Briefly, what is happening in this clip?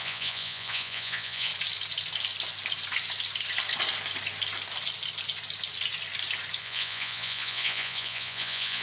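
Salmon pieces sizzling and crackling steadily in hot oil in a frying pan, nearly done, with a few light clicks of metal tongs against the pan as pieces are turned and lifted out.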